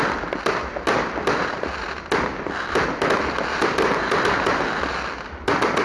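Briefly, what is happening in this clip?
Fireworks display.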